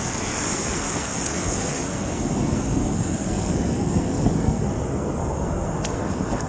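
Sea surf breaking and washing in over a shallow sandy beach, with wind buffeting the microphone. The wash swells about halfway through, and a couple of faint clicks come near the end.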